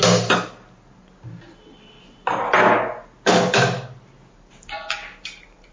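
Cookware being handled: several knocks and scrapes of a nonstick frying pan on a tabletop stove, then a brief metallic clink that rings about four and a half seconds in.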